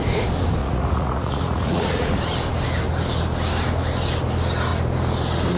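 A run of quick rubbing strokes, about two a second, growing stronger about one and a half seconds in and stopping near the end.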